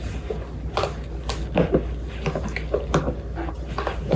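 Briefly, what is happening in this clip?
Steam iron pressing a cotton mask piece flat on a tabletop: quiet scattered taps, scrapes and fabric rustles as the iron is pushed, lifted and set down.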